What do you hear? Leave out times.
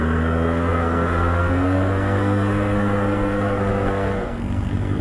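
ATV engine running steadily.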